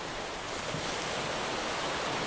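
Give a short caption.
Sea waves breaking on a rocky shore.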